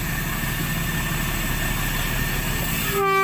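Toy model train running along its track with a steady motor hum; about three seconds in, a loud, steady train horn starts and holds.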